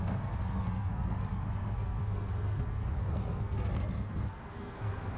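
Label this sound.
wind noise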